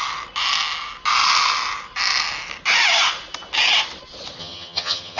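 Silverlit Program A Bot toy robot's small geared motors whirring in repeated short bursts as it moves its arms and body, about eight bursts with brief pauses and a few clicks between them.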